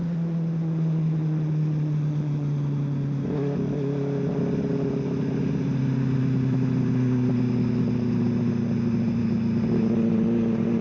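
Benelli TNT 600i's inline-four engine, breathing through an IXIL aftermarket exhaust, pulling under way at speed. Its note eases down over the first few seconds, then climbs slowly again toward the end.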